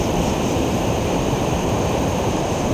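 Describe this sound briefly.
Ocean surf breaking on a beach: a steady, unbroken rumble of waves with no single wave standing out.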